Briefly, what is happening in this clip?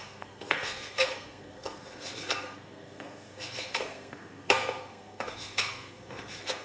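Paring knife cutting chorizo sausages into small cubes on a bamboo cutting board.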